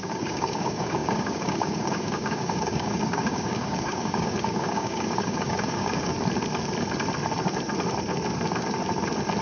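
Lidded aluminium pot of pork-and-napa-cabbage hot pot boiling on a gas canister stove, a steady bubbling with small crackles; it is boiling hard enough to spill over a little.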